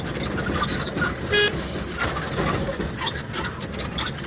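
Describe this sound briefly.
Vehicle engine running while driving, heard from inside the cab.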